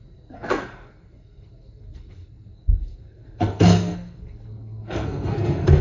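Kitchen handling sounds: a few sliding and knocking noises like cabinet doors or drawers being opened and shut. There is a dull thump a little after two and a half seconds in, and the loudest knock comes near the end.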